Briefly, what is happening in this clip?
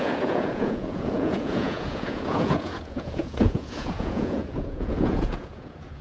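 Wind rushing and buffeting on the microphone of a snowboarder's camera, mixed with the hiss and scrape of the board sliding over hard, icy snow.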